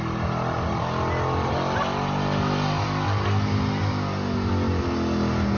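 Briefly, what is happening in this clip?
Lincoln V8 revved hard through a long burnout, the rear tires spinning and screeching against the pavement.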